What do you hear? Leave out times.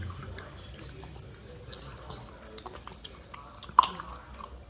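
Eight-week-old Labrador puppy chewing and crunching dry kibble from a bowl: faint chewing with scattered sharp crunches.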